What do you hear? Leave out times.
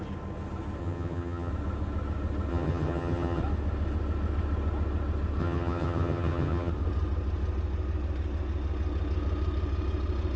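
Bergepanzer 2 recovery tank's ten-cylinder diesel engine running steadily, with a faint high whine over it.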